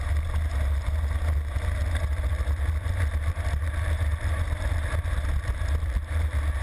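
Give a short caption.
Wind buffeting a handlebar-mounted camera's microphone on a road bike descending at high speed: a loud, steady low rumble with a rushing hiss above it.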